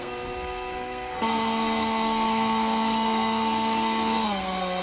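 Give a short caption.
Small electric kerosene pump motor whining as it primes the fuel line. Its pitch steps up in a few stages as the speed controller is turned up, holds steady.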